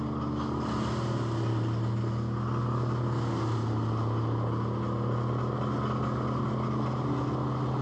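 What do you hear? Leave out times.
Steady engine drone whose pitch wavers slowly up and down.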